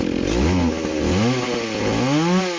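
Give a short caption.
McCulloch Pro Mac 610 two-stroke chainsaw running.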